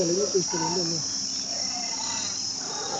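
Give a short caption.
Steady high-pitched drone of insects.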